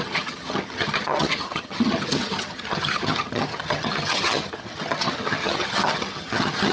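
Paperboard soda-carton gift wrapping being torn and crinkled by hand: irregular rustling and ripping, with sharper rips about a second in and again about four and a half seconds in.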